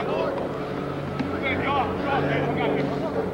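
A steady motor hum, like an engine running, under scattered voices. The hum sets in about half a second in and holds until near the end.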